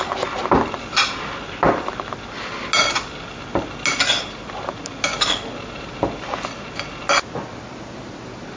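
Metal spoon stirring a dry, crumbly ground-nut and sugar filling in a ceramic bowl, with irregular sharp clinks and scrapes of the spoon against the bowl. The clinking stops about three-quarters of the way through.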